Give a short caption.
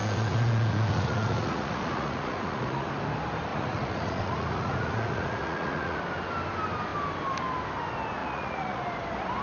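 Hahn fire engine's siren wailing on an emergency response.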